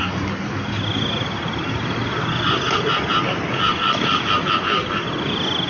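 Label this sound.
frog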